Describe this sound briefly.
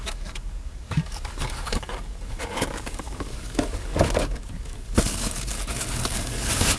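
Takeout food packaging being handled: paper wrapping and a plastic dome container rustling and crinkling.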